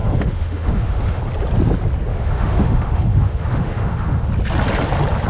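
Wind buffeting the microphone in a steady low rumble over sea water washing against the rocks, with a louder hiss of wash near the end.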